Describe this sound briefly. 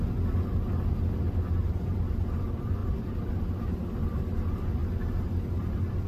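Steady low engine and road drone inside a vehicle cruising at highway speed, with a faint wavering whine over it.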